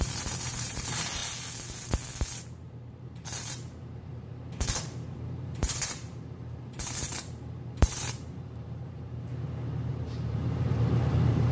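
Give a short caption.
MIG welding arc crackling and hissing as it fills the bore of a small steel sprocket with weld, set hot at 200 amps with a high wire feed.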